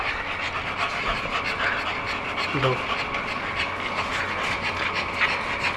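American Bully dog panting rapidly and steadily, close by.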